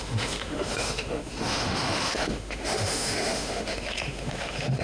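Close-miked chewing of a bite of cold Costco cheese pizza, soft mouth noises and small clicks. Near the end a light knock as a plate is set down on the table.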